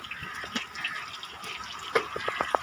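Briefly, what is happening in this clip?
Fish pieces deep-frying in a large iron karahi of hot oil: a steady sizzle.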